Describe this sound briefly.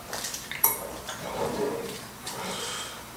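Metal chopsticks clinking and scraping against a bowl as noodles are stirred and mixed. There are several sharp clinks with a brief ring.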